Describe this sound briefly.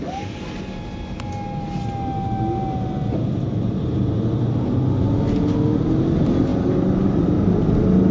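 Hess Swisstrolley 3 articulated trolleybus from on board: its electric traction drive whines up steadily in pitch as the bus pulls away and gathers speed, over growing rolling and rattling noise.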